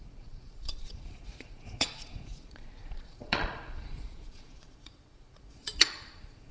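Scattered light metallic clinks and scrapes as the shaft of a QA1 70 Series racing shock is worked up out of the shock body, bringing the compression tube with it; the sharpest click comes about six seconds in.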